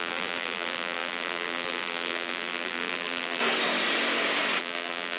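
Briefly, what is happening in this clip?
Steady hiss-like outdoor background noise.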